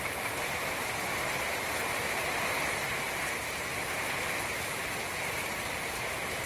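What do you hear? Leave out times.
Heavy rain pouring steadily onto the trees and a wooden deck, a dense, even hiss.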